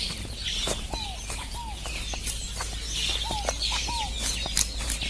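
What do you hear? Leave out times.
Chicken clucking.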